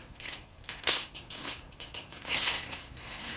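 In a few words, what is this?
drill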